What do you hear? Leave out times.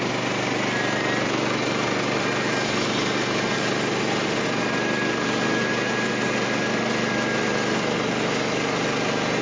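Woodland Mills HM126 portable band sawmill cutting through a log: its small gas engine running steadily under load, with the hiss of the band blade in the wood.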